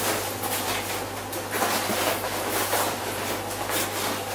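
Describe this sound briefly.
Rucksack fabric rustling and scraping as the pack is handled and a slalom pole is worked through its side hydration holes, with a steady low hum underneath.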